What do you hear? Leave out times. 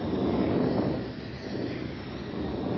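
Handheld gas torch burning with a steady rushing hiss as its flame is swept over HDPE boards, flame-treating the surface so the adhesive will bond.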